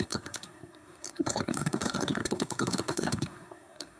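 Typing on a computer keyboard: a short run of keystrokes, a brief pause, then a fast run of about two seconds, and a couple of last taps about four seconds in.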